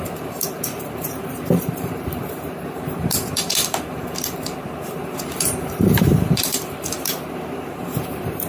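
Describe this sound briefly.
Scattered small clicks and metallic clinks of a homemade coil-winding jig being taken apart by hand: the nut and bolt loosened and the plywood flanges pulled off the freshly wound coil.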